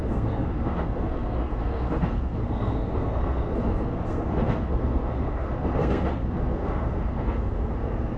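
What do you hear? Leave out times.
Sotetsu commuter train running at about 60–70 km/h, heard from inside the passenger car: a steady rumble of wheels on rail with scattered clicks from the track.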